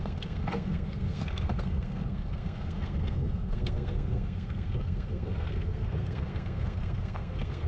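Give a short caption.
Wind buffeting the microphone while a gravel bike rides over a gravel road, with tyre crunch and frequent sharp clicks and rattles from the bike on the rough surface.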